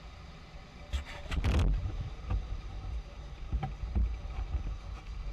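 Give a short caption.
Road traffic rumbling steadily.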